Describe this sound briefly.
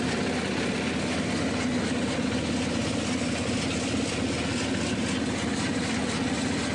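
Small diesel engine running steadily, driving a chaff cutter whose blades are chopping green fodder.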